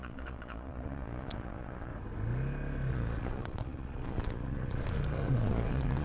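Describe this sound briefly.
Forte 250-cka motorcycle under way: steady engine and road rumble mixed with wind noise.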